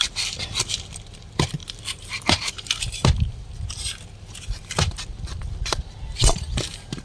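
Sharp chopping strikes as tender palm fruit (nungu, ice apple) is cut: five loud ones at uneven intervals, with lighter clicks and scraping in between.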